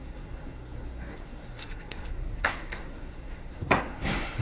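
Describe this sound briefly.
Four sharp, isolated cracks of airsoft gunfire, the third trailing off in a brief hiss.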